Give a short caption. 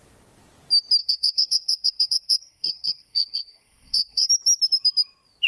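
White-rumped shama singing.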